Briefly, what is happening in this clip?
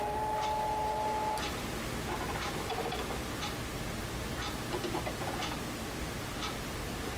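Fusion splicer's internal motors driving the two fibre ends into position for an arc calibration.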